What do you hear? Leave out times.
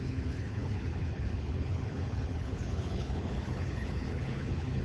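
BNSF intermodal freight train's double-stack container well cars and trailer-carrying flatcars rolling past.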